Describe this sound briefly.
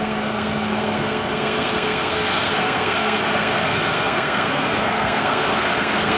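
Jet engines of a Ryanair Boeing 737 running at low taxi power.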